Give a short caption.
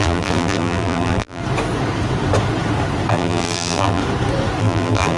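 Spoon clinking and scraping against a steel mixing bowl while batter is stirred.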